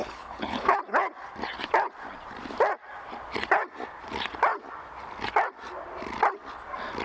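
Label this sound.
dog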